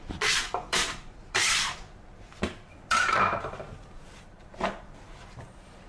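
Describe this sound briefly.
Sourdough dough being worked on a countertop: a metal bench scraper scraping across the surface and hands rubbing and pressing the dough flat, heard as a series of short separate scrapes.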